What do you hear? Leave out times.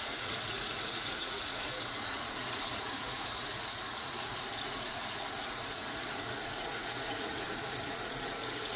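Battered chicken pieces deep-frying in bubbling hot oil in a pan: a steady, even sizzle.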